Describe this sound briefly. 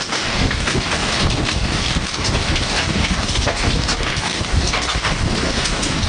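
Strong storm wind gusting and buffeting the microphone, over a dense hiss of many small impacts from falling rain or hail.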